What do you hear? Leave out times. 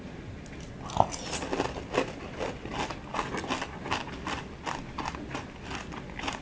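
Close-up crunching of frozen ice being bitten and chewed: rapid sharp cracks and crunches, from coloured ice blocks and ice balls frozen with basil seeds.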